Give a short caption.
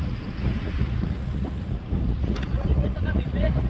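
Wind buffeting the microphone of a camera riding on a moving bicycle: a loud, low rumble that swells and dips unevenly throughout.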